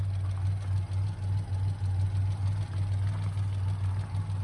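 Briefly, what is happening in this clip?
Citroën SM's carburetted Maserati V6 idling with a steady, even low hum. It is running smoothly, the sign of a well-tuned engine.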